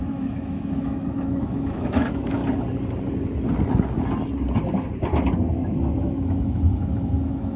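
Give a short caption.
JCB excavator's diesel engine running steadily under load with a constant hum, while the bucket scrapes and shoves soil and rock over the slope edge.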